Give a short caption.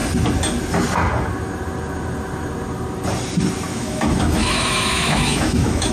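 Haas VF-3B vertical machining center cycling through tool changes.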